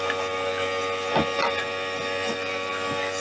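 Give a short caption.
Battery-powered air conditioner's compressor running steadily during refrigerant charging, a hum with many overtones, turned up almost to full speed.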